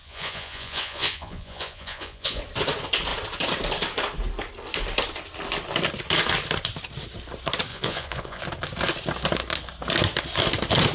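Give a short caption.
A plastic bag crinkling and rustling on and off as it is handled, with scattered light clicks and taps.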